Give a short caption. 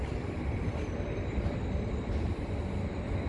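Greater Anglia Class 745 electric multiple unit running along a platform: a steady low rumble of wheels on track.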